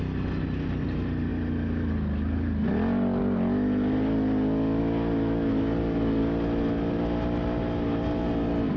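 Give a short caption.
Can-Am Renegade X mr 1000R ATV's V-twin engine running under way, its pitch rising and falling again and again as the throttle is opened and eased off, over a low rumble of wind on the microphone.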